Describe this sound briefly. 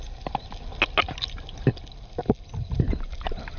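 Underwater sound picked up by a camera: a steady water hiss and bubbling.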